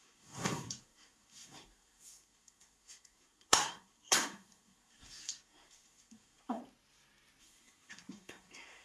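A small glass jar with a plastic screw lid being twisted open and handled, with scattered clicks and knocks of the lid and jars on a table; the loudest are two sharp clicks about three and a half and four and a half seconds in.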